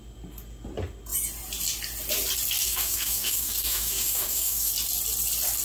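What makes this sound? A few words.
faucet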